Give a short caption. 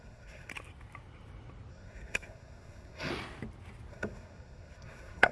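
A fixed-blade knife whittling a wooden peg: light scrapes and shaving strokes.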